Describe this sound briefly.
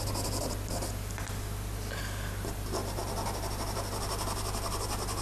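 A coloured pencil scratching across drawing paper in quick, continuous shading strokes.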